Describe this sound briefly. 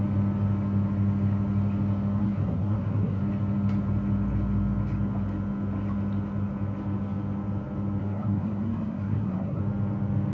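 Electric potter's wheel motor running with a steady low hum while clay is thrown on it.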